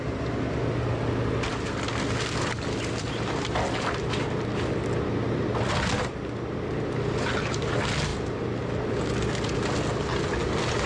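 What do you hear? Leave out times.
Takeuchi TB2150 excavator's diesel engine running steadily under load while its arm tears down a house. Timber and roofing crack, break and crash down repeatedly.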